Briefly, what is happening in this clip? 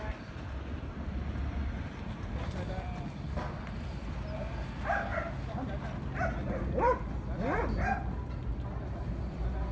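A working sheepdog barking at sheep in the yards: scattered calls first.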